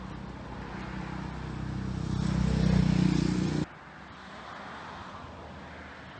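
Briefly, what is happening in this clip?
A motor vehicle on a nearby road.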